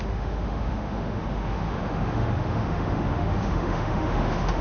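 Steady low background rumble of road traffic, with a faint click near the end.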